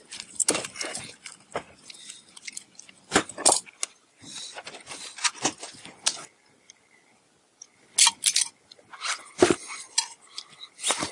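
Hand tools and insulated wire being handled during wiring work: soft rustling with scattered sharp clicks and clinks. The loudest is a quick cluster of clicks about eight seconds in.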